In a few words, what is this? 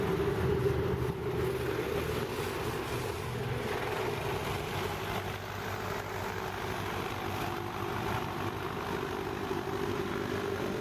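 hovercraft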